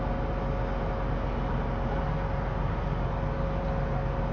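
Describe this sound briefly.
John Deere 8260R's 9.0-litre six-cylinder PowerTech diesel idling steadily, heard close up at the rear hitch, with a constant whine over the engine note.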